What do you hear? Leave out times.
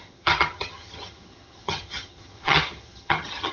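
Kitchen knife chopping on a cutting board.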